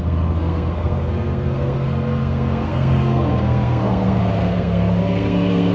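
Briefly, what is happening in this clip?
Loud vehicle engines in several cut-together clips, the later ones accelerating hard down a dirt drag strip, with the engine pitch climbing as each pulls away.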